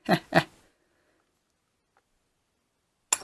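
A man's two short breathy chuckles, then near silence, with laughter starting again near the end.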